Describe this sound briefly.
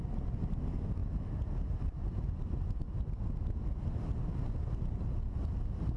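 Airflow rushing over the glider-mounted camera's microphone during hang glider flight: a steady, loud wind rumble, heaviest at the low end.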